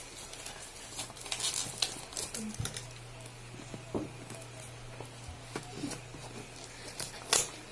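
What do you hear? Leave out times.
Handling of a smartwatch's cardboard retail box and plastic wrap: scattered light clicks, taps and crinkles.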